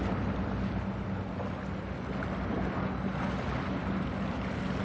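Steady low drone of a general cargo ship's diesel engine carrying across the water, under an even rushing noise of wind and water.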